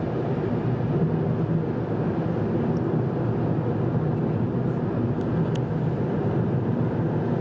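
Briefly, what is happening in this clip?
Steady road and engine noise of a car driving at highway speed, a low even drone with no breaks.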